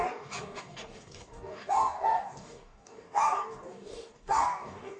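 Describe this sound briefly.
A dog barking in play, in short runs of quick barks with pauses between.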